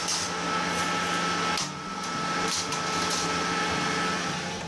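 Steady hum of bakery equipment with a thin high whine, overlaid by a few short clinks and scrapes of a metal baking tray being handled on a wire rack, the sharpest a little under two seconds in. The whine stops near the end.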